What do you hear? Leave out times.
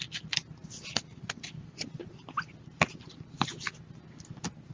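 Baseball cards being handled and slid against one another, making faint scattered rustles and clicks.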